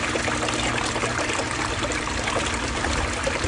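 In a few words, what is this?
sluice water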